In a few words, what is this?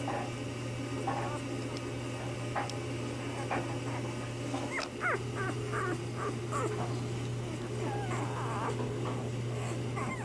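puppy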